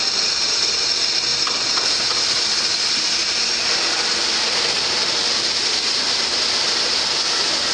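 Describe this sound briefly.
Steady loud hissing from a crucible of molten aluminium being stirred by a rotating impeller.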